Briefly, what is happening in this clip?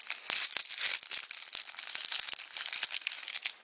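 Hands flipping through a stack of 2009-10 O-Pee-Chee hockey trading cards: a steady run of rustling with many quick clicks as the cards slide and snap against each other, along with some crinkling.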